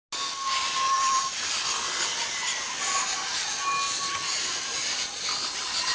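LEGO Mindstorms motors running a geared plastic rotor arm, a steady whirring rattle of spinning plastic parts and gears that starts abruptly just after the beginning.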